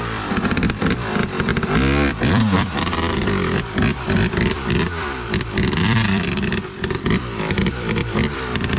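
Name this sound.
dirt bike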